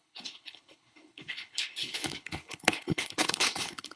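Handling noise from a phone camera being picked up and moved right at its microphone: a quick run of knocks, scrapes and rustles starting about one and a half seconds in.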